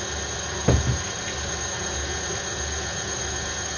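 Electric stand mixer running steadily, whisking an egg-and-sugar sponge batter, with a single knock about a second in.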